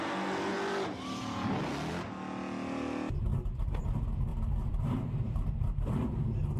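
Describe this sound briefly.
Drag-racing car's V8 engine running hard at high revs, its pitch rising and falling repeatedly.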